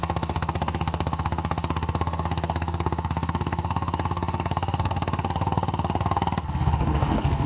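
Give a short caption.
Royal Enfield single-cylinder motorcycle engine running under way, its pitch shifting a few times as the speed changes.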